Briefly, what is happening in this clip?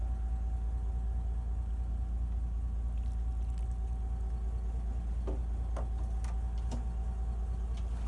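Fishing boat's engine running with a steady low drone.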